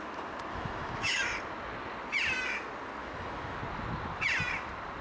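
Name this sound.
bird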